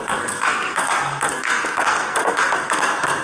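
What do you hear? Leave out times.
Table tennis balls clicking in a rapid, steady run of paddle hits and table bounces during a fast multiball-style drill.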